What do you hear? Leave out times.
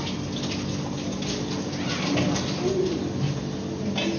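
Kitchen work: scattered knocks and clinks of pots and dishes.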